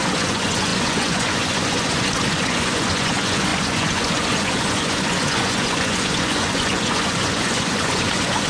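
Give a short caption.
Waterfall cascading down a rock face: a steady, even rush of falling and splashing water.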